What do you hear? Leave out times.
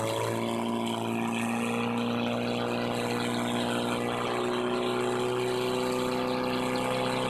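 Portable fire pump's engine running at high, steady revs, pumping water into the attack hose lines.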